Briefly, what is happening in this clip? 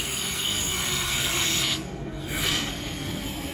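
NSW TrainLink V-set electric double-deck intercity train approaching on a curved track, its wheels squealing and hissing against the rails over a low rumble, growing louder.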